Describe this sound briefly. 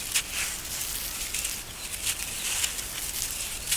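Dry sand-cement lumps crushed and crumbling in bare hands, grit and powder pouring onto a gritty floor: an irregular, unbroken run of crisp crunches, crackles and sandy trickling.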